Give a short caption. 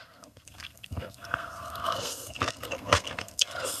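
Close-miked eating sounds: wet slurping and chewing of seaweed-and-oyster knife-cut noodles (maesaengi gul kalguksu), with crisp crunching bites of cabbage kimchi. A continuous run of sticky clicks and wet smacks, with short pauses between mouthfuls.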